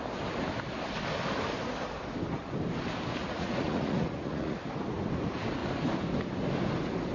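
Small surf waves breaking and washing up the shoreline, swelling and easing every second or so, with wind buffeting the microphone.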